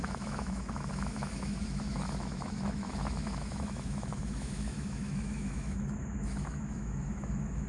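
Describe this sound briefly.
Small 1/24-scale RC rock crawler (custom SCX24 build) crawling over gravel and concrete rubble: its small electric motor and gears whir steadily with a thin high whine, and many small clicks and crunches come from the tyres and grit, over a steady low rumble.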